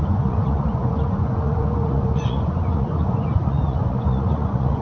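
Outdoor ambience: a low, steady rumble with a faint steady hum, and a few faint bird calls, one about two and a half seconds in.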